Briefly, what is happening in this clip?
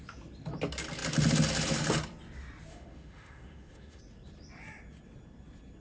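Sewing machine stitching a neckline in two short runs.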